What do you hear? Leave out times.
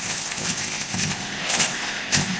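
Group percussion on improvised industrial and safety props.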